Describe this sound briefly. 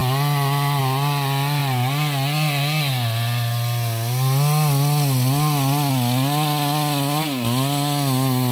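Two-stroke chainsaw running under load as it saws into the trunk of a large mango tree.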